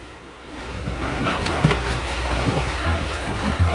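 Children splashing and kicking hard as they swim in a swimming pool: a steady churning splash of water that builds up about a second in.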